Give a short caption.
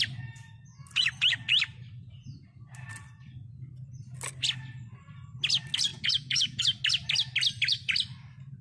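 Bar-winged prinia (ciblek) singing.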